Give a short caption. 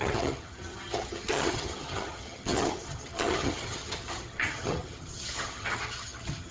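A few sharp knocks and clatters.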